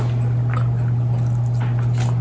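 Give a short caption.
A fork clinking and scraping against a plate of food.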